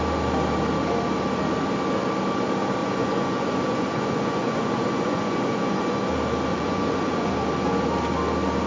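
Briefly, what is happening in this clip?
Steady airliner cockpit noise: engines and air conditioning running, with a thin steady whine.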